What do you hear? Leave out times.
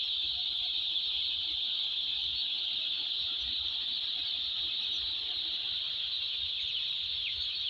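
Hundreds of day-old broiler chicks peeping all at once in their delivery crates: a steady, dense, high-pitched chorus with no let-up.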